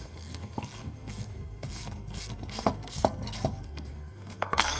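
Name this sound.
ratchet wrench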